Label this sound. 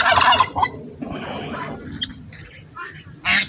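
turkey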